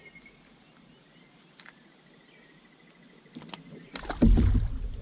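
A faint bird trill of rapid repeated high notes, heard twice, over quiet open-water ambience. About four seconds in, a loud burst of rumbling, rustling handling noise on the microphone as the rod is moved.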